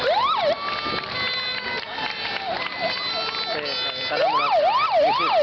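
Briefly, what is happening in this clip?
Several ambulance sirens sounding at once as a line of emergency vehicles drives past.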